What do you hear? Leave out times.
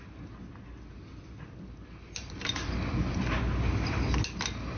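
A few light metallic clinks of a wrench against the chrome pushrod tubes of a Harley-Davidson Shovelhead engine as they are worked loose.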